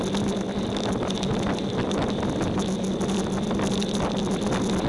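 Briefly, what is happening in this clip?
Wind rushing over a bike-mounted camera's microphone during a fast road-bike descent, loud and constant, with a steady low hum underneath.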